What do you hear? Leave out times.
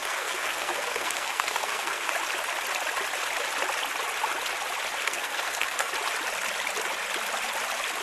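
Small rocky stream running over boulders in little cascades: a steady, even rush and splash of water, bright rather than deep, with no change over time.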